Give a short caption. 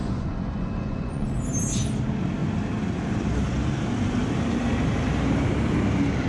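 Diesel engine of an automated side-loader garbage truck running as it moves off, its pitch rising as it accelerates, with short air-brake hisses several times.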